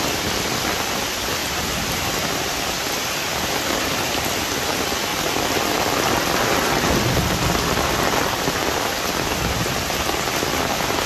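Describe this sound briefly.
Heavy rain pouring steadily and falling on an umbrella.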